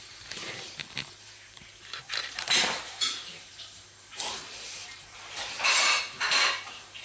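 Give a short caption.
Two young Cane Corsos play-wrestling on a couch: irregular scuffling and mouthing noises broken by sharp clattering knocks.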